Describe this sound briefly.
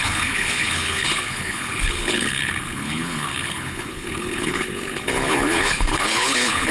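Motocross dirt bike's engine revving hard and falling off again and again as the rider works the throttle through the gears.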